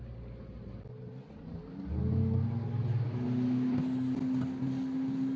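Mercury FourStroke outboard motor running low, then opening up about two seconds in to a louder steady drone whose pitch creeps slowly upward as the boat gets under way towing a banana boat.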